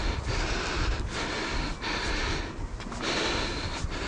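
A hiker breathing hard and fast in quick, even breaths, huffing and puffing from the exertion of climbing steep stairs.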